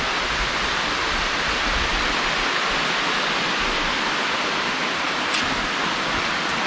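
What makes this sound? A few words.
running water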